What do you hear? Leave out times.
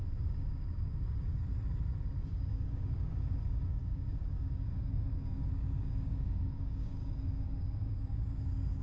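Steady rumble of a moving road or rail vehicle, with a few steady hums over it.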